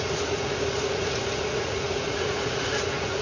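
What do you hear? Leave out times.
Steady background room hum with a constant mid-pitched tone. A few faint clicks sound over it.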